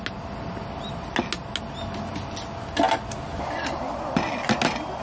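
Several short, sharp clicks and knocks in small clusters: objects, an emptied beer can and a phone, being handled and set down on a wooden camp table.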